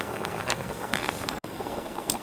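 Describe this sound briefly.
A pot of doenjang soup boiling: a steady bubbling hiss with scattered small pops.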